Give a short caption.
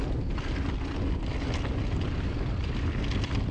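Wind buffeting the microphone of a camera on a mountain bike running fast down a dusty dirt trail, mixed with tyre roar and the rattle of the bike over the rough ground.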